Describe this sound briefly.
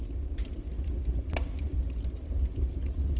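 Wood fire burning, with irregular sharp crackles and pops over a steady low rumble.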